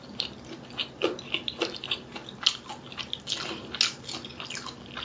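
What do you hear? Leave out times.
Close-miked chewing and biting of food, with many irregular wet mouth clicks and smacks.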